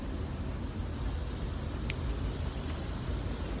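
Steady low rumble of a moving car heard from inside the cabin, road and engine noise with no other sound standing out, apart from a brief faint click about halfway through.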